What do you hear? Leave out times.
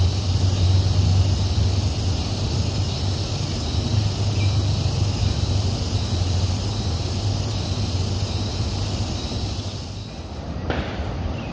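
Steady high-pitched insect chorus of the forest, over a low hum.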